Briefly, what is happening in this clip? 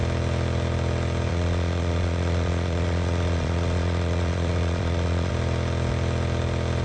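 Home compressor nebulizer running continuously: the compressor motor's steady hum with a hiss of air over it, unchanging in pitch and level.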